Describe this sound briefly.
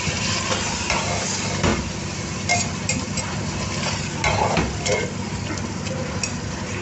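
A spoon stirring a thick chicken masala with curd in a metal pot, clicking and scraping against the pot's sides now and then, over a faint sizzle of the food frying.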